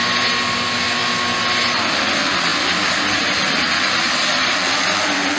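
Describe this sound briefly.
A field of 250cc MX2 motocross bikes held at high revs at the starting gate, giving a steady chorus of engine notes.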